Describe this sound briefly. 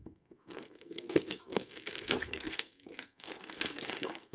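Thin clear plastic bag being cut open with scissors and peeled and pulled off a cardboard box, crinkling and tearing.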